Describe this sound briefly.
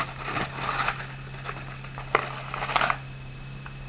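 Dry corn muffin mix shaken out of its container into a glass bowl.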